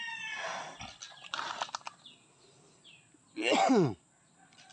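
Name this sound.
rooster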